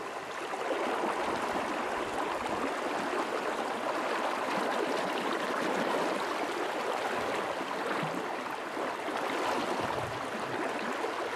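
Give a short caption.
River water flowing steadily, a continuous even noise of moving water that swells and eases slightly in level.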